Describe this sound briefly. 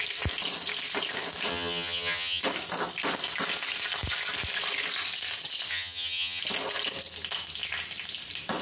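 Mustard and fenugreek seeds sizzling in hot oil in an aluminium kadai while a spoon stirs and scrapes them around the pan: the tempering (seasoning) stage of the curry.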